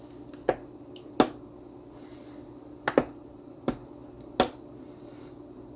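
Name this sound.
spoon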